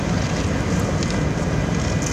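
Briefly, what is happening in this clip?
Outdoor ambience: a steady low rumble and hiss, with a few faint sharp clicks.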